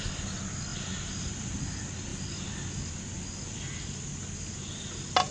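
Insects chirping in a regular rhythm over a steady low outdoor noise, with two short clicks close together near the end.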